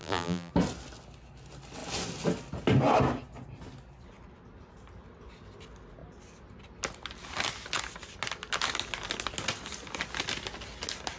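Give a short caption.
Foil-lined plastic snack pouch crinkling as it is handled and torn open along its notch.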